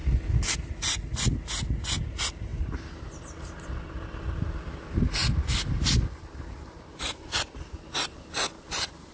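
WD-40 aerosol can sprayed in short squirts, about fourteen in three quick runs, with low rumbling handling noise under the first two runs.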